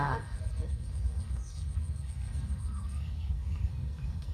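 The end of a cow's deep moo, cutting off just after the start, followed by a steady low rumble with a few faint high chirps.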